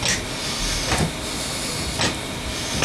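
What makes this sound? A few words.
stepper machine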